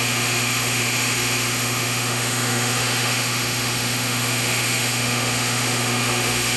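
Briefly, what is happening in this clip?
TIG (GTAW) arc burning steadily on a stainless steel pipe during a cap pass, set at about 115–120 amps: a steady hum with hiss.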